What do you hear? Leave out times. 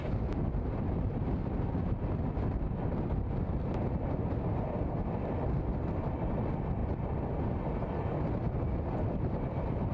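Jan Shatabdi Express passenger train running between stations, heard from aboard: a steady, loud running noise of the coaches' wheels on the rails, with no changes or sudden events.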